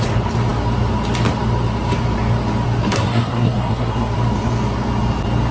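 A steady low mechanical hum with a faint high steady tone, over which a few light taps and scuffs sound as kittens scramble and paw at a bedspread.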